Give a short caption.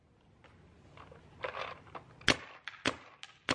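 Dye DM6 paintball marker firing single shots, each a sharp pop of air.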